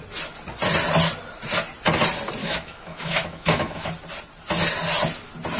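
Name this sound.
spoon stirring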